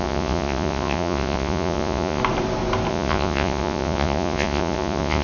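Computer keyboard keys clicking faintly as a name is typed: about a dozen uneven keystrokes.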